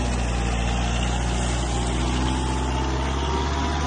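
Kubota MU4501 tractor's four-cylinder diesel engine running steadily under load while it pulls a tillage implement through dry soil.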